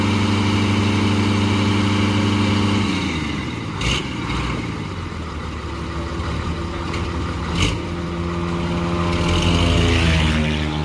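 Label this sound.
truck engine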